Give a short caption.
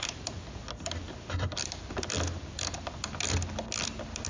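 A Torx driver turning a screw to fasten a switch cover on the motorcycle fairing.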